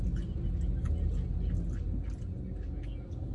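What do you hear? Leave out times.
Steady low rumble inside a stationary car's cabin, with faint small clicks and rustles of a hard-shell taco and sauce cup being handled.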